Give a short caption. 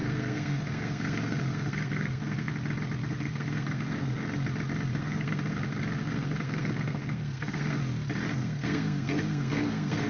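Honda Supra four-stroke single-cylinder engine, built for drag racing with Honda Sonic 150 valves and an open race carburettor, running on the stand.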